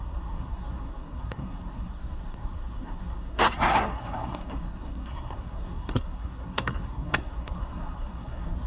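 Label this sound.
air rifle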